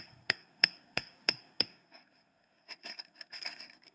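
A small hatchet striking a wooden stick seven times, about three blows a second, each with a short metallic ring. Fainter rustling and light clinks follow as a metal plate is handled.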